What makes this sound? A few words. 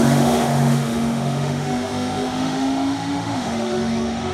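truck engine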